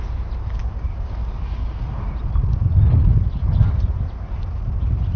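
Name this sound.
wind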